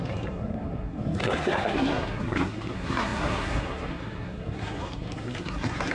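Shallow river water splashing and sloshing as a fish stringer is handled and the sauger on it thrash, with the splashing strongest about one to three seconds in, over a steady low rumble.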